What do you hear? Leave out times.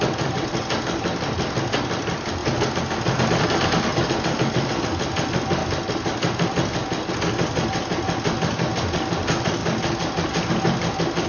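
CNY E900 computerized embroidery machine stitching a design, its needle running in a rapid, even rattle as the hoop moves the fabric.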